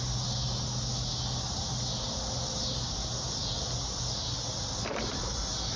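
Steady high-pitched chirring of insects with a faint low hum under it, and one short click about five seconds in as small carburetor parts (throttle slide spring and cap) are handled.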